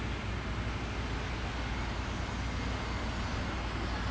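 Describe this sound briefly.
Steady low rumble and hiss of outdoor background noise, even throughout, with no distinct events.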